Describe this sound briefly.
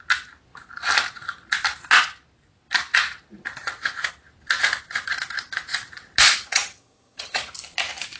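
Irregular clicks, snaps and cracks of a Noark fuse disconnector's plastic housing being pried apart with pliers and a screwdriver, the metal tools knocking against the plastic.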